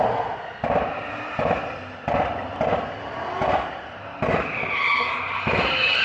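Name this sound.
car exhaust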